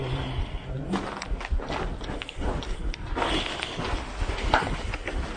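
Footsteps on a floor strewn with broken brick and debris, a string of uneven steps starting about half a second in.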